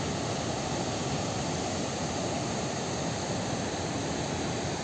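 Fast mountain river running over boulders in white-water rapids: a steady rush of water.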